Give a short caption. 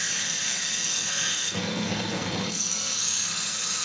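Motor-driven lapidary polishing wheel running with a steady high whine while a turquoise stone is pressed against it, giving a loud grinding rub.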